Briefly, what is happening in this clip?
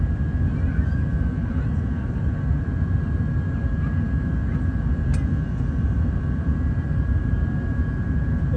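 Steady jet engine noise.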